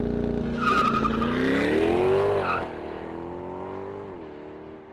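A C8 Corvette's LT2 V8 accelerating hard from a launch. Its pitch climbs, then drops sharply at an upshift about two and a half seconds in and again near the end, and it grows quieter as the run goes on.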